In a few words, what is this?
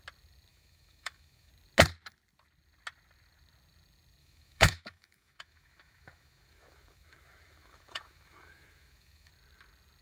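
rifle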